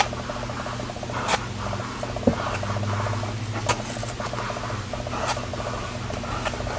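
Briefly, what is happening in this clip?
Yarn being wrapped by hand around a piece of cardboard: soft rubbing and handling with scattered light clicks, over a faint steady hum.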